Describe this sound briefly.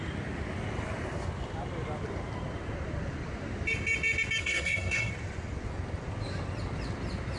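City street traffic, with motorcycles, scooters and auto-rickshaws running past. Vehicle horns sound over it.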